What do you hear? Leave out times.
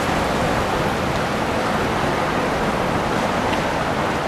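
Steady rushing of wind and moving water, swelling slightly a couple of times, with no clear engine tone.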